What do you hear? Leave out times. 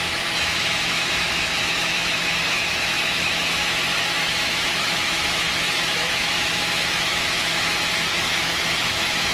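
Band sawmill's drive engine running steadily, turning the multi-V-belt drive to the saw. The tone shifts abruptly a few times.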